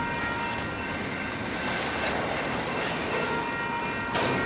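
Double-stack container train rolling past on steel wheels: a steady rumble and rattle of the well cars, with thin high ringing tones from the wheels, and a sharp louder knock near the end.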